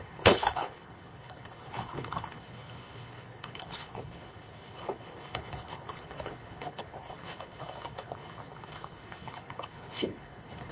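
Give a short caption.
Plastic die-cutting mat and cardstock being handled on a table: rustling and flexing.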